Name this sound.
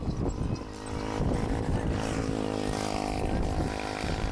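engine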